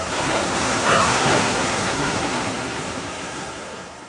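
Ocean surf washing in, a steady rushing that swells and then fades out about four seconds in, with a bird's short falling cry about a second in.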